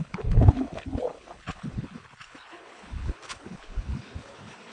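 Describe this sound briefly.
Wind buffeting the phone's microphone in irregular low gusts that come and go.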